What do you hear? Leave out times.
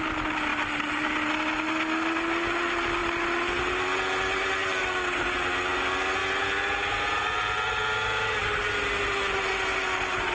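Racing motorcycle engine heard onboard, accelerating hard from a race start.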